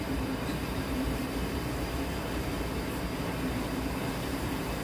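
Steady rushing roar of a restaurant kitchen, with a commercial gas burner lit under a pot of boiling water, and a faint low hum beneath it.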